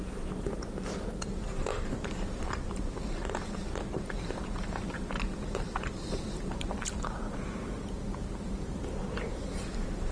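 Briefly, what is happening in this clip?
Close-miked biting and chewing of a strawberry ice cream bar with a pink coating, with a string of sharp cracks as the coating breaks.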